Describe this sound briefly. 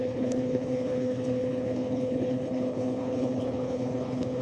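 Steady mechanical hum with a low tone and its overtone over a soft background hiss.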